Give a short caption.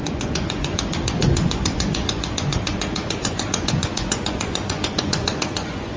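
Pulsed laser welder firing.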